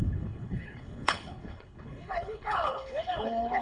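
Baseball bat striking a pitched ball: a single sharp crack about a second in, followed by players' shouts.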